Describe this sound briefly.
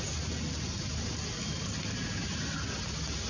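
Steady low background rumble with an even hiss over it, and a few faint short chirps and ticks.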